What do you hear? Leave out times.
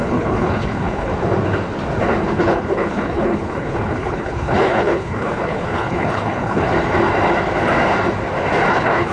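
E531 series electric train running along the track, heard from inside the front car: a steady rumble of wheels on rail, broken by several louder clacks.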